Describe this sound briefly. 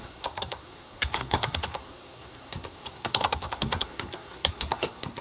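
Typing on a computer keyboard: a few scattered keystrokes.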